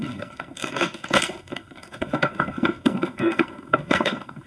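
Foil and clear plastic blind-bag packaging crinkling and tearing as it is opened by hand, a run of sharp, irregular crackles.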